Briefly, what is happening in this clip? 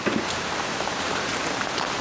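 Steady outdoor hiss with scattered clicks and knocks of camping gear being handled and packed.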